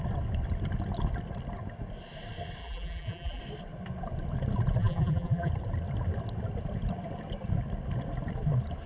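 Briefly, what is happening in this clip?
A scuba diver breathing through a regulator underwater.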